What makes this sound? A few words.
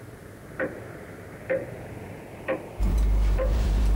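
clock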